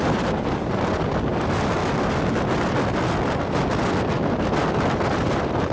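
Wind buffeting the microphone over the steady rumble of a moving train.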